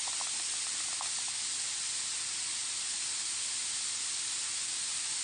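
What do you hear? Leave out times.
Cauliflower fried rice sizzling steadily in a non-stick frying pan.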